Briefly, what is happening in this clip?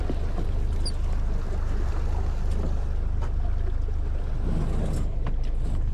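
Outboard motor running steadily at trolling speed, a low drone, with water rushing past the hull and wind on the microphone.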